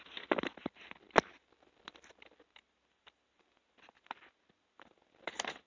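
Handling noise from the camera being moved and set in place by hand: scattered rustles and clicks, with one sharp knock about one and a half seconds in and a short burst of rustling near the end.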